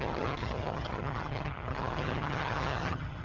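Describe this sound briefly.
Skis scraping over icy, hard-packed moguls, a loud, uneven rushing scrape with a deep rumble.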